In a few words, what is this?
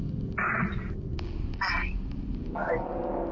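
voice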